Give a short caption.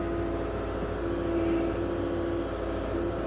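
Compact track loader's diesel engine running under load with a steady whine, its rubber tracks and bucket working as it pushes and levels loose dirt and slate.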